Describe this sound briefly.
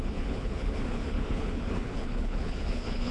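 Loud, steady engine and road noise inside the cabin of a KSRTC ordinary bus driving at highway speed.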